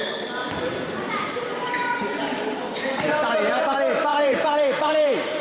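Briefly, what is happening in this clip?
A handball bouncing repeatedly on a wooden sports-hall floor amid players' shouting voices, all echoing in the large hall.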